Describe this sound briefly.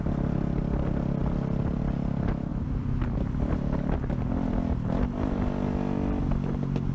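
Yamaha YZF-R125's single-cylinder four-stroke engine running while riding.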